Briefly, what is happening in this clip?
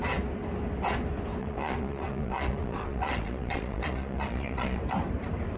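Chef's knife chopping a rolled bundle of kaffir lime leaves on a wooden cutting board.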